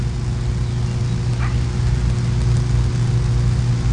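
Steady low electrical hum with a few fixed tones above it, as from overhead power lines.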